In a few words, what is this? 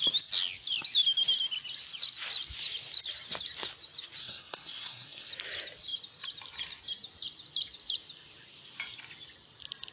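bird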